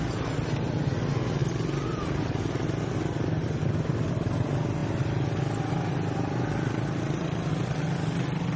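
Steady engine drone of slow-moving motor vehicles close around the microphone, a motorcycle among them, with road and wind noise over it. The engines hold an even pitch without revving.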